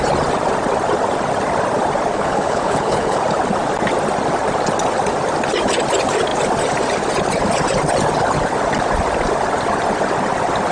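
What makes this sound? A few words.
outdoor ambience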